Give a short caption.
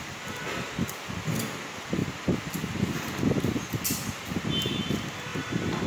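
Enamelled copper winding wire being handled and pressed into the slots of a pump motor's stator: irregular rustling and scraping of wire on the slot insulation, with small clicks and knocks.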